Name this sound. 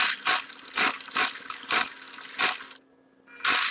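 sewing machine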